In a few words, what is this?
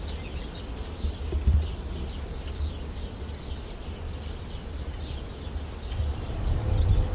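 bird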